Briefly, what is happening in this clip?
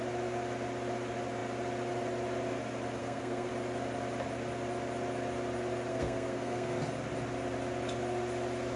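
Steady hum of a running electric shop fan.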